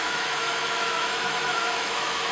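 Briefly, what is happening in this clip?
Ameribot 720 robot vacuum cleaner running in edge-cleaning mode: its suction motor and brushes give a steady whirring hiss, with a high whine that wavers up and down in pitch.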